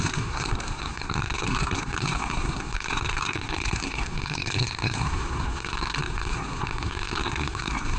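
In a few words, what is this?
cat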